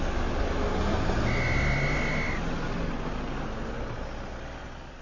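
Steady road traffic noise, a hum of vehicles, with one steady high tone about a second long near the middle. It fades out near the end.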